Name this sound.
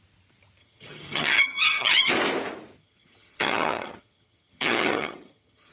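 dog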